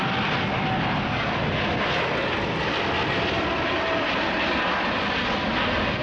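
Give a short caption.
Boeing 787's twin turbofan jet engines at take-off power as it climbs away.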